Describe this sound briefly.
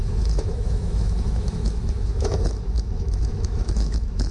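Steady wind rumble on a GoPro microphone carried on a bicycle at race speed, with scattered sharp clicks over it.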